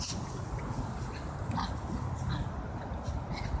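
Two small dogs play-fighting, with a few short dog vocalisations spread across the rough-and-tumble play.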